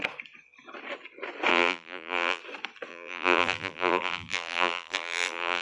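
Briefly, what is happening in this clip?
Refrozen block ice coated in matcha tea powder being bitten and chewed up close: a fast, irregular run of loud crunches and cracks.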